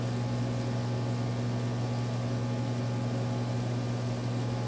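Microwave oven running: a steady electrical hum with a fan-like hiss.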